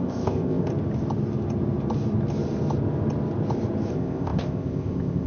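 2013 Volkswagen Golf GTI's 2.0-litre turbocharged four-cylinder engine running steadily at low speed, heard from inside the cabin, with the engine not yet fully warm. Faint regular ticks sound about once a second.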